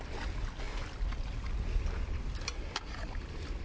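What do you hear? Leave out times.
Shovel scraping and slopping through wet paddy mud as a drainage channel is cut to let standing water out, with a few sharper scrapes and a steady low rumble of wind on the microphone.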